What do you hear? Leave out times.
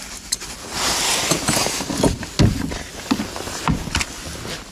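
Gear knocking and rattling in a fishing kayak.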